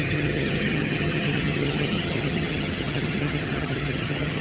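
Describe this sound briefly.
Long container freight train rolling past close by behind an electric locomotive: a steady rumble of wagon wheels on the rails.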